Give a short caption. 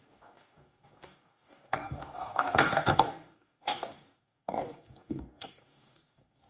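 A cleaver chopping crispy roast pork on a wooden cutting board: irregular thunks of the blade into the board mixed with the crunch of the crisp skin.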